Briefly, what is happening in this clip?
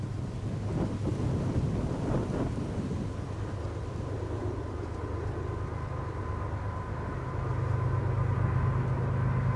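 An approaching freight train's GE ES44AC diesel locomotives, a low engine rumble growing steadily louder.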